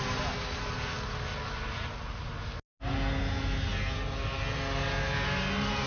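Drag-race snowmobiles running flat out down the strip, a loud, steady engine whine made of several overlapping pitches. The sound cuts out completely for a split second about three seconds in, then another run picks up.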